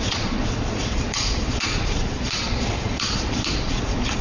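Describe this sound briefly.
Small screwdriver prying at the seam of a Toyota key's plastic remote shell: a scattered series of sharp plastic clicks and ticks.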